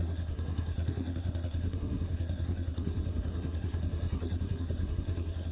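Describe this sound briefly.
Can-Am Outlander ATV engine idling just after starting.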